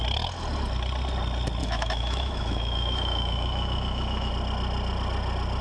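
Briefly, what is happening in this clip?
Toyota Land Cruiser J40 with a 3.0 turbodiesel engine crawling off-road, the diesel running low and steady under a high whine that rises and falls.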